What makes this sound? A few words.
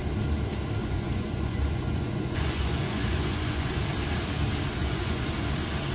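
frying food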